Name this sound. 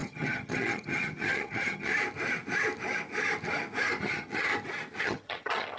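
hand saw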